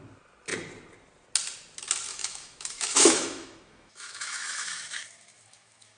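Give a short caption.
Handling sounds from setting up an electrolysis rust-removal bath.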